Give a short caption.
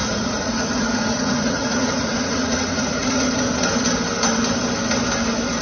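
Bekamak BMSY 320 DGH double-mitre metal-cutting bandsaw running: a steady mechanical hum with a high hiss and occasional light ticks.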